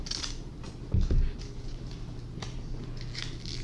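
Foil booster pack wrapper being handled and opened, with faint crinkles and small ticks and a dull thump about a second in.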